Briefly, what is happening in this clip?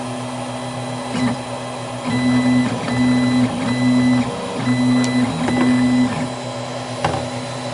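Prusa i3 DIY kit 3D printer running, laying down the first layers of its first print: stepper motors whine in short, irregular bursts of changing pitch as the print head moves, over a steady low hum.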